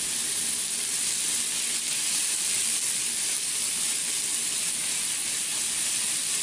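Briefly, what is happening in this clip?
Chicken breast fillets sizzling in a hot flat pan: a steady frying hiss.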